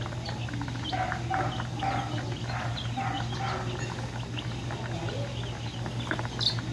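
A brood of young chickens and ducklings peeping and calling, many short overlapping calls, over a steady low hum.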